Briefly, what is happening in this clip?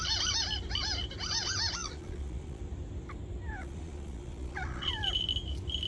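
Bird calls played back as a lure: a few loud, sharp arched chirps.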